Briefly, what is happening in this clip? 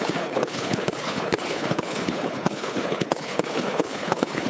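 A 130-shot consumer fireworks cake of 25/30 mm calibre firing.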